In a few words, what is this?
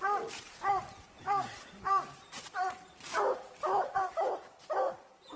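dog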